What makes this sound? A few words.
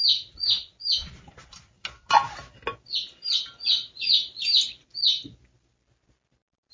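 bird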